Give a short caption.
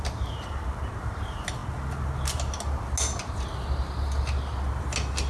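Hand tools clinking and clicking against metal while working on a small-block Chevy 350's thermostat housing.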